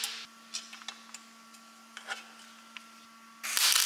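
MIG welder crackling in two short bursts of about a second each as car body sheet metal is tack-welded. The first burst stops just under half a second in; the second starts about three and a half seconds in and tails off at the end.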